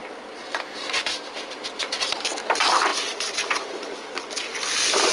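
Sheets of paper being handled and swapped on a desk: light rustles and taps, a sharper tap about two and a half seconds in, and a soft sliding rustle near the end.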